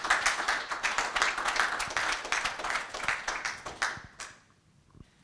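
Audience applauding at the end of a talk; the clapping thins out and dies away about four and a half seconds in.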